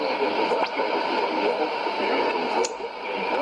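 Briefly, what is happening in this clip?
Afrikaans speech from a shortwave AM broadcast, played through a Sony ICF-2001D receiver's speaker. The voice sounds thin and narrow under a steady hiss of static.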